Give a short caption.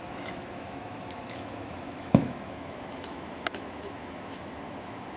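Metal tools and parts clinking against a windshield wiper motor and linkage assembly as the crank arm is lined up on a pin and fitted.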